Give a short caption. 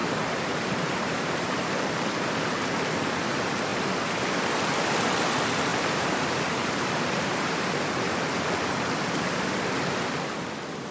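Creek water running after heavy rain.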